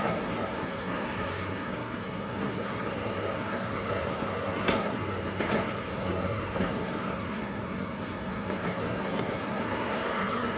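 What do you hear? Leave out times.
Diesel engines of heavy earthmoving equipment, a dump truck and an excavator, running steadily.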